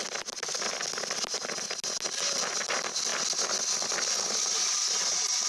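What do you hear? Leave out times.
Steam hissing from a standing LNER Thompson B1 steam locomotive.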